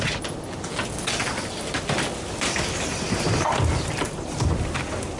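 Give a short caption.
Scattered knocks, clicks and shuffles of people moving about a room.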